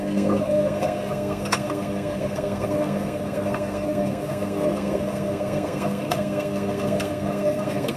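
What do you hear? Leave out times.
Hotpoint WMA34 washing machine tumbling its load in the main wash.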